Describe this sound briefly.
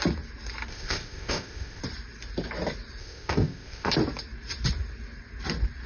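Irregular knocks and clatter of timber studs and tools being handled during stud framing.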